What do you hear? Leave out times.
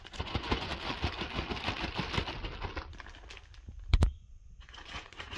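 Plastic mailer bag crinkling loudly as it is handled and the jersey in its plastic sleeve is pulled out.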